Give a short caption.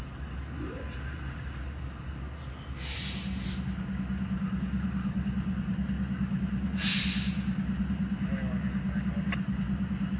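Diesel locomotives idling in a yard with a steady low rumble.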